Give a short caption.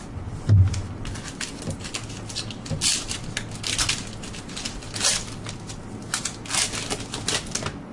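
A box of trading cards being unwrapped and opened: plastic wrap and card-pack wrappers crinkling and tearing, with many sharp clicks and taps of cardboard and cards being handled.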